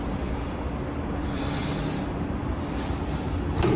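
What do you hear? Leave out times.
Two door clunks.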